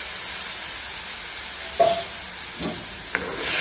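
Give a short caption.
Kuzhambu liquid poured into a pan of hot tempering oil and spices, sizzling and bubbling steadily.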